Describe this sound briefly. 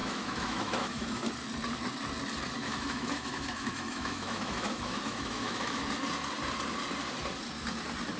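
Battery-powered Plarail toy train running on a wooden track: a few clicks of handling.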